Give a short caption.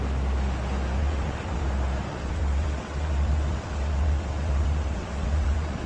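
A tour boat's engine running under way, with wind rumbling on the microphone in uneven gusts.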